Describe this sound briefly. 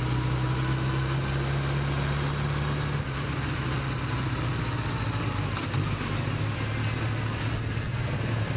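Honda CB1100EX's air-cooled inline-four running at low, steady revs at slow riding speed, heard from the bike itself with wind and road noise.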